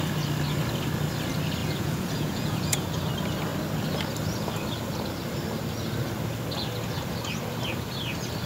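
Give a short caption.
Outdoor ambience: a steady low hum with faint, scattered bird chirps and short calls.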